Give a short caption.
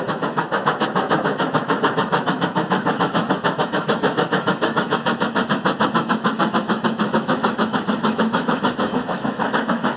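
Stanier Class 5 two-cylinder 4-6-0 steam locomotive working hard uphill, a fast, even beat of exhaust chuffs.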